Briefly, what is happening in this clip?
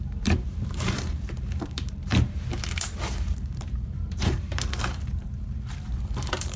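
A thick pink slime with small sprinkle-like bits being stretched, folded and poked by hand, giving irregular sticky crackling and clicking with now and then a sharper, louder pop.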